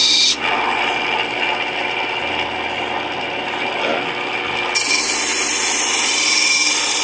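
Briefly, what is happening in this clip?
Grinding wheel running with a steel cuticle nipper pressed against it freehand, a steady rasping hiss of metal on the stone over the motor's hum as the corners of the jaws are ground off.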